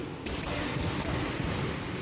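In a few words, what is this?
punches on mitts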